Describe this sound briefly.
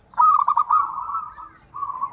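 Zebra dove (perkutut) cooing.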